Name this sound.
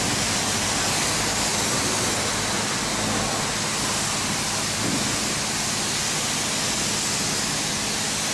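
car wash dryer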